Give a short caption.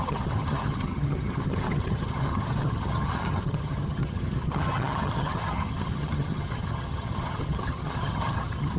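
Skis scraping and hissing over packed snow on a downhill run, with rushing air on the microphone.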